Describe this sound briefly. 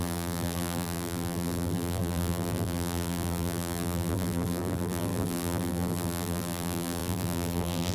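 Steady, loud rush of river whitewater pouring over the brink of a waterfall.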